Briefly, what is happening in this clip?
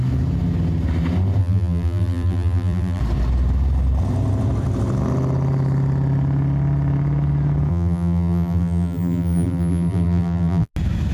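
Classic muscle car engines running with a low, steady note and revving as the cars pull away one after another, the pitch climbing with each rev.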